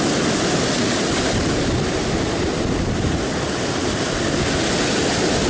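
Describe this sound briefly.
Heavy surf breaking and foaming against rocks, a loud, steady rush of rough sea.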